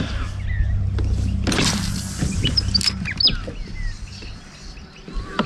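Electric motor on a kayak running with a steady low hum, with scattered clicks, one sharp knock about one and a half seconds in, and a few short bird chirps.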